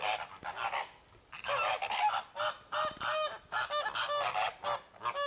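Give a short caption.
A flock of flamingos calling together.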